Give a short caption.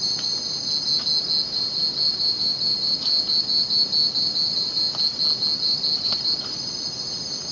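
Night insects trilling.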